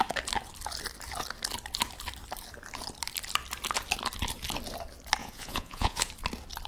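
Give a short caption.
Labrador retriever chewing raw duck close to the microphone: wet chewing with many sharp crunches coming at irregular intervals.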